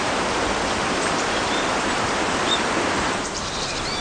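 Steady rushing of a river, with a few faint bird chirps over it. About three seconds in, the rushing drops away and only quieter outdoor ambience with faint chirps remains.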